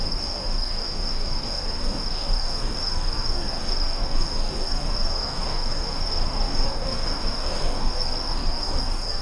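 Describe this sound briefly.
Steady high-pitched chorus of night insects such as crickets, over a low rumble.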